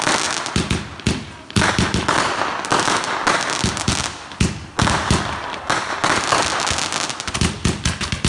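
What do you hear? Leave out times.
Consumer fireworks barrage firing from the ground: a rapid, unbroken string of launch pops, bangs and crackling bursts.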